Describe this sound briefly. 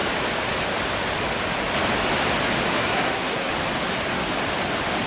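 River white water rushing over rapids and small falls between rocks.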